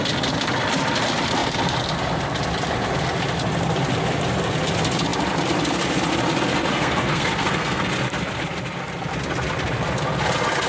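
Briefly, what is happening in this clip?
Automatic car wash heard from inside the vehicle's cabin: water spray beating on the windshield and glass over the wash machinery, a loud steady rush.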